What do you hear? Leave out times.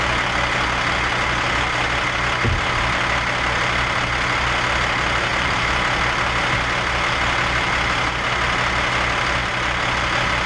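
A heavy engine running steadily at constant speed, with a low, even pulsing, a thin steady whine above it and a broad rushing noise over the whole.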